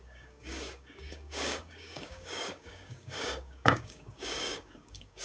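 Short breathy puffs, about one a second, of someone blowing on and huffing around spoonfuls of hot stone-grilled bibimbap, with one sharp click about four seconds in.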